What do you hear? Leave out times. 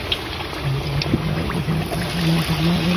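Batter-coated breadfruit pieces frying in hot oil in a wok: a steady sizzling hiss.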